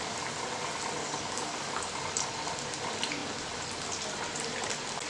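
Mutton vadas deep-frying in hot oil in a steel kadai: a steady sizzle and bubbling, with a few small crackles.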